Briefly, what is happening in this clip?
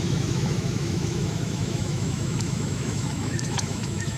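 Low motor-vehicle rumble fading gradually, with a faint steady high-pitched whine and a few light clicks.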